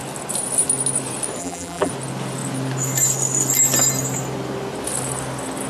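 Small metal pieces jingling in several short bursts, loudest about two and a half to three and a half seconds in, as the dog's costume and collar are handled, over a faint steady low hum.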